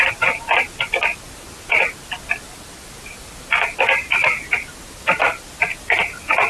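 Computer keyboard keys clicking as a word is typed, in irregular short runs of keystrokes with a pause of about a second near the middle.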